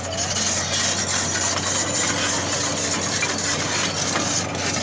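Diesel engine of a JCB tracked excavator running steadily with a constant low hum as the machine moves.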